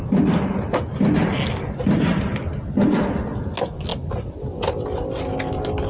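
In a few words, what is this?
handling noise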